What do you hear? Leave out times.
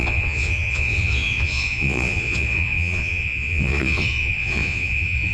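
Steady high-pitched chirring of insects, with a few faint clicks and taps from pliers and a decompression valve being screwed into a two-stroke mower engine.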